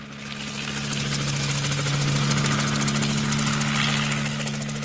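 Helicopter flying past: a steady engine drone with a rapid rotor beat, growing louder toward the middle and easing off near the end.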